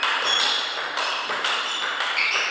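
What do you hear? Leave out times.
Table tennis ball in a rally.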